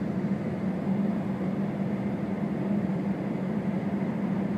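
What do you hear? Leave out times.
Steady running noise inside the passenger cabin of an E4 series double-decker Shinkansen: a continuous rumble with a low hum.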